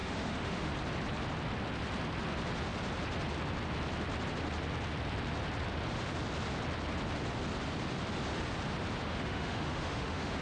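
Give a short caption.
Steady, loud rush of wind and engine noise aboard an AutoGyro MTO Free open-cockpit gyroplane in flight, with wind hitting the microphone.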